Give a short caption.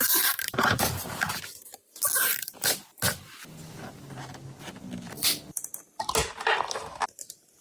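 Hands handling plastic tubing and wires close up.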